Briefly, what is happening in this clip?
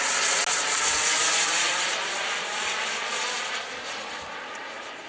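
Radio-controlled model jet flying past, its jet engine making a loud rushing noise with a sweeping, phasing quality that swells and fades with each pass.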